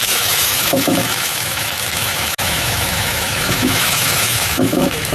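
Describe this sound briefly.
Fish pieces sizzling and bubbling in a hot nonstick wok just after water has been poured in, a steady hiss with a few short squeaky sounds.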